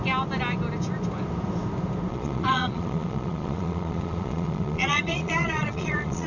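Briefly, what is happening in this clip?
Steady engine and road drone inside the cab of a moving semi-truck, with a woman talking over it.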